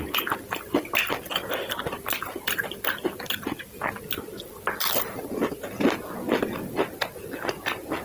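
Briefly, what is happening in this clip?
Close-up crunching and chewing of dahi puri: crisp fried puri shells cracking between the teeth, mixed with wet chewing of the yogurt filling. Dense, irregular crackles run throughout, with a few sharper, louder crunches.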